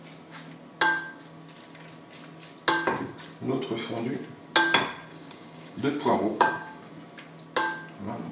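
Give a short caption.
Wooden spoon stirring a thick, wet leek and hazelnut mixture in a glass bowl: soft, irregular squelching and scraping, with a dozen or so light knocks of the spoon against the glass that ring briefly.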